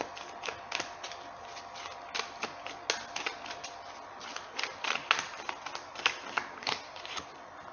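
A deck of tarot cards being shuffled hand to hand: a quick, irregular run of soft card flicks and slaps. Near the end a card is dropped onto the cloth-covered table.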